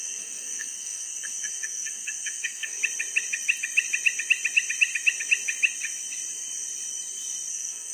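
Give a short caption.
Night insect chorus: a steady high shrill drone.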